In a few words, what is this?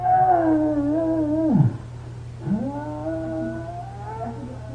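man moaning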